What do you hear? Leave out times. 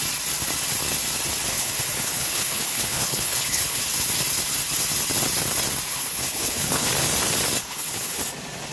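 Homemade bandsaw ripping a teak board lengthwise.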